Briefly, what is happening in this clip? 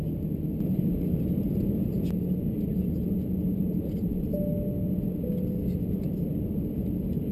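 Cabin noise of an Airbus A321-212 taxiing: its CFM56 engines at idle thrust with a steady low rumble and hum through the fuselage.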